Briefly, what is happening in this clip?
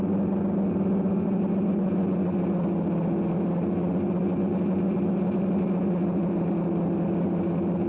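DJI quadcopter drone's motors and propellers buzzing steadily in flight, picked up by its own on-board camera: one constant low hum with overtones above it.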